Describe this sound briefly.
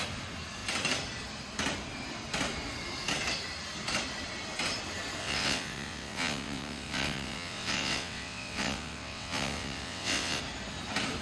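Double-stack intermodal well cars of a freight train rolling past, their wheels clicking over rail joints in a steady rhythm over a continuous low rumble, with a faint wavering wheel squeal.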